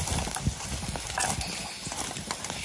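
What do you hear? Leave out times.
Wood fire crackling, with scattered sharp pops at irregular intervals from the glowing embers under a skewered fish, over a low rumble.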